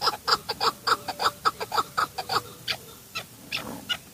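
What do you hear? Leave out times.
Chukar partridge calling.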